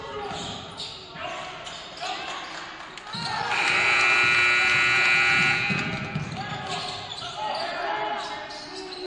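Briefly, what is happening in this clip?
Basketball dribbled on a wooden gym court, with players' and spectators' voices echoing in the hall.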